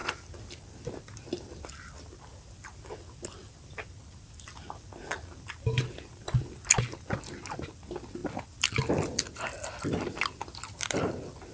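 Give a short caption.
Close-up, irregular crunching and chewing of mouthfuls of fish curry with steamed rice and raw onion, eaten by hand.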